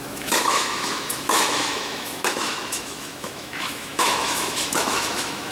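Tennis ball struck by rackets and bouncing on a hard court during a rally, a string of about six sharp pops that echo in a large indoor tennis hall.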